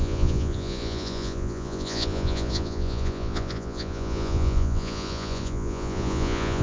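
Small clicks and crackles of hands unhooking a soft-plastic stick bait from a bass's mouth, over a steady low rumble.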